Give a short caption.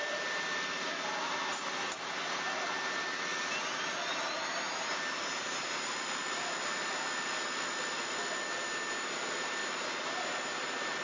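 CNC router's automatic tool changer at work.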